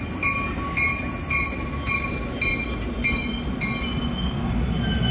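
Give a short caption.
Metra bi-level commuter train pulling into the station.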